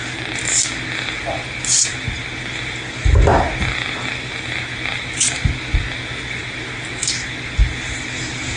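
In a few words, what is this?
orange segments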